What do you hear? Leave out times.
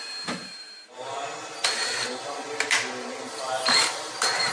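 Cordless drill/driver running in several bursts.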